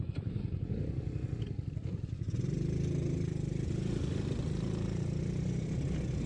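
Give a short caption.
Small 125cc single-cylinder engine of a mini jeep go-kart running unevenly and pulsing at low revs.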